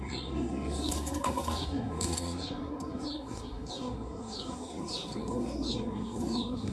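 Small birds chirping over and over, short calls about twice a second, over a steady low rumble, with a single sharp click about a second in.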